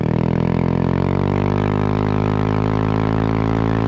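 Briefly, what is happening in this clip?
Yamaha Aerox 155 Connected's single-cylinder four-stroke engine running through an aftermarket Corse Italian Performance carbon slip-on exhaust.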